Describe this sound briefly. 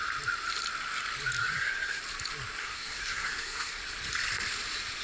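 Fast river water rushing through whitewater rapids.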